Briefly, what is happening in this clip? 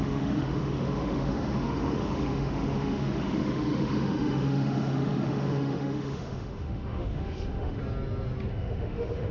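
Milan Metro Line 2 train pulling into an underground station: a loud rumble of wheels and traction motors, with a whine that slides down in pitch as the train brakes.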